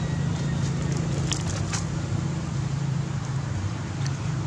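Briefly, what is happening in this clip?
A macaque biting and chewing small fruits.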